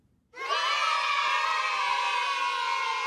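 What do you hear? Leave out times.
A brief kiss smack.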